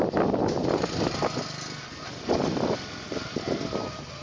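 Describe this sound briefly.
Small motor scooter riding along the road.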